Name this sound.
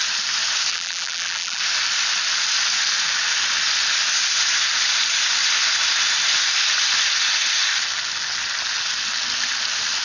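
sizzling meat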